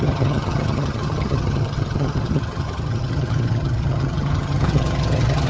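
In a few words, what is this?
diesel engine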